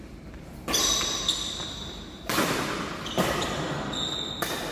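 Badminton doubles rally: sharp racket strokes on the shuttlecock about once a second, five in all, each followed by a brief echo, with short high squeaks from court shoes between them.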